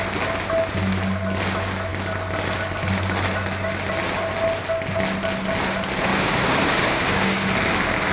Jinghou St., Wenshan Dist., Taipei City - SoundMap20121128-4